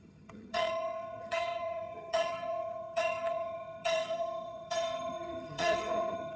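A bell struck at a slow, even pace, about eight strokes a little under a second apart. Each stroke is one clear high tone that rings and fades before the next.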